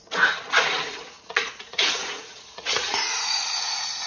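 Drinkmate water carbonator pressed three times, each press sending a burst of CO2 gas from a 20 lb tank into the water bottle. About three seconds in, a loud high hiss starts and slowly fades as the excess pressure vents, the sign that the bottle is already fully carbonated after only three presses on a full tank.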